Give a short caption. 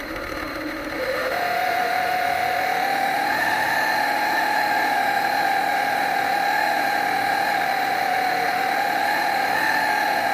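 Motor of an RC model pilot boat, picked up by a camera on its deck.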